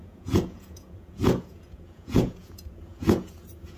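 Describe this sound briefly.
Chef's knife chopping down through a rolled sheet of fresh egg pasta onto a wooden board, cutting tagliatelle.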